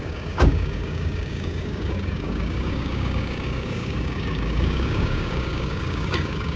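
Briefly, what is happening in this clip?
Mahindra Bolero Maxitruck Plus pickup's engine idling steadily.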